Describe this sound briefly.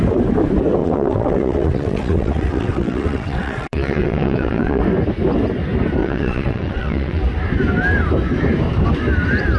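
Outdoor railway-platform ambience: a steady noisy rumble of wind on the microphone, with indistinct voices in the background.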